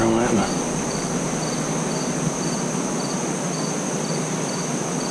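Insects trilling: a steady high-pitched drone, with a second insect chirping in short pulses about three times a second.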